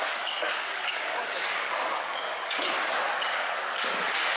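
Skateboard wheels rolling on smooth concrete, with scattered sharp clacks and knocks of boards being popped and landed, in a large indoor skatepark hall.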